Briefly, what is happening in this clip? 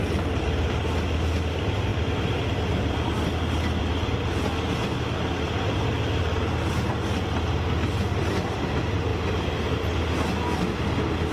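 Passenger coaches of a State Railway of Thailand train rolling past, wheels clacking over the rail joints in an irregular run of clicks over a steady low rumble.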